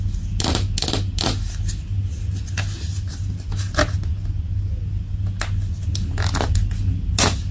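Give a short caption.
Toy packaging being unwrapped by hand.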